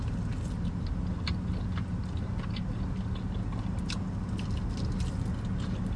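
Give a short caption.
A person chewing and biting into a saucy chicken wing: scattered short wet clicks and smacks over a steady low hum.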